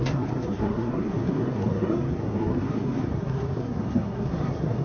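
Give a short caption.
A sailboat's auxiliary engine running at a steady speed, with wind and water noise over it, as the boat motors slowly out of the mooring field.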